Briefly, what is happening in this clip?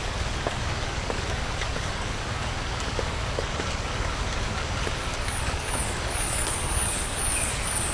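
Light rain falling in woodland: a steady hiss with irregular drops ticking, over a low rumble.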